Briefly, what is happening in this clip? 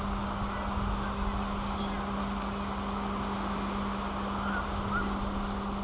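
A steady low mechanical hum under a haze of outdoor noise.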